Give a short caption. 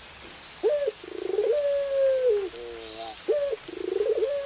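Steady rain hiss.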